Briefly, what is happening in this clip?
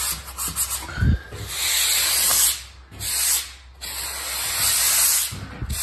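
Hand sanding block rubbed over dried joint compound on a taped drywall inside corner: a scratchy hiss in back-and-forth strokes.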